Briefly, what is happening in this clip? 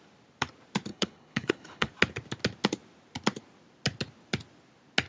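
Typing on a computer keyboard: irregular runs of quick key clicks.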